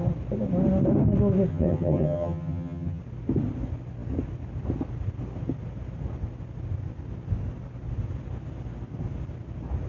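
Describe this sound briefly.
Kitchen things handled close to the microphone: irregular knocks and bumps.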